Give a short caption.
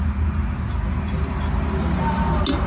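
A steady low hum.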